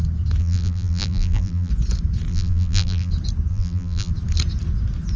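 Lime wedge being squeezed and worked with a knife tip over a bowl of dipping sauce: irregular small crackles and clicks, several a second, over a steady low rumble.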